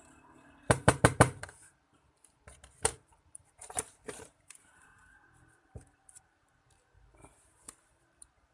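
A quick run of about five sharp metallic clicks and knocks about half a second in, then scattered lighter clicks: metal tweezers and a soldering iron being handled against a mobile phone's circuit board.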